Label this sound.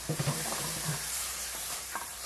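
stir-frying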